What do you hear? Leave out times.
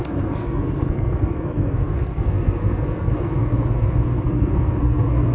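Car driving along a city road, heard from inside the cabin: a steady low rumble of engine and tyre noise that rises and eases a little with speed.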